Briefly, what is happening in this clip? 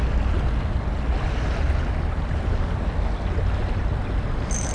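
Steady wind noise on the microphone over lapping bay water.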